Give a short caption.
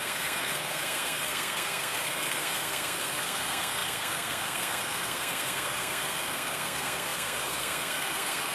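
Rhaetian Railway rotary snow blower Xrotmt 95403 at work: a steady loud engine and rotor noise as it clears the track and throws snow, with a faint high whine running through it.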